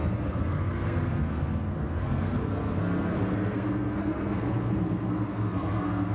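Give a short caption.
Monster truck's supercharged V8 engine running with a steady, loud engine note as the truck rolls slowly across the dirt, the revs wavering a little without any big rev-up.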